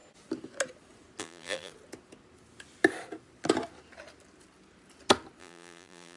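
Glossy slime being squeezed out of ribbed plastic containers and pressed by hand: a scatter of sharp clicks and pops, with a short squelch about two and a half seconds in and the sharpest pop about five seconds in.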